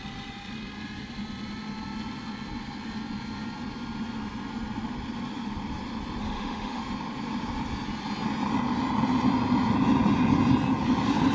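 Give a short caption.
Radio-controlled scale MD 600N model helicopter spooling up on the ground. Its drive whines and climbs steadily in pitch, and the rotor sound grows steadily louder as it comes up to speed.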